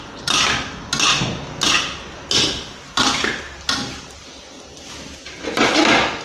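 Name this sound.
spatula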